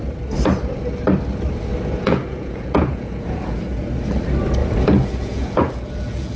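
A large cleaver chopping yellowfin tuna into chunks on a wooden cutting board: seven sharp chops, about one every two-thirds of a second, with a pause of about two seconds midway.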